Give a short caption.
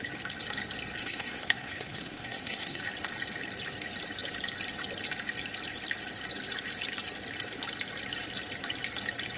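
Aquarium water bubbling and trickling steadily, with a fine crackle of air bubbles breaking at the surface and filter water running.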